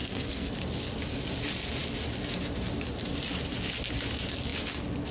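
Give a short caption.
Plastic bubble wrap crinkling and crackling as it is cut open with scissors and pulled off a cordless phone handset, with scattered sharp snips and pops.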